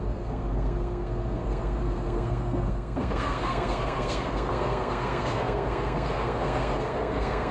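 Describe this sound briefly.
Subway train running along the track, heard from inside the front car: a steady rumble and motor hum with wheels clicking over rail joints.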